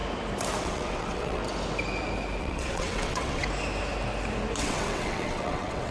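Badminton rackets striking a shuttlecock: a few sharp hits that echo in a large sports hall, the loudest about half a second in and about four and a half seconds in, with brief sneaker squeaks on the court floor and a steady hall background.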